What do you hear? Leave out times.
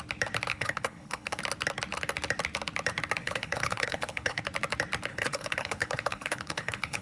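Canoe mechanical keyboard with stock Holy Panda tactile switches and Signature Plastics SA-profile keycaps, typed on in quick continuous runs of keystrokes, broken by a few brief pauses.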